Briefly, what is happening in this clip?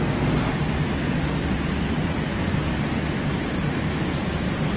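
Steady rushing noise at an even level throughout.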